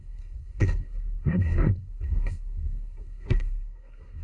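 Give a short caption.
Water slapping and splashing around a kayak, with repeated knocks on the hull over a low rumble.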